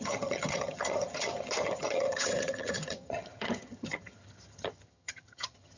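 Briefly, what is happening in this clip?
Wheel bolts being run in with a hand ratchet: fast mechanical clicking in several short bursts, broken by brief silent gaps.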